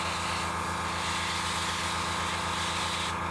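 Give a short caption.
Steady low hum of a small electric motor.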